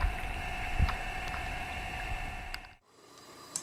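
Small air pumps on aerosol samplers standing in lake water, running with a steady whine, over lapping water with a few soft low thumps. About three seconds in it cuts to a much quieter room with a few faint clicks.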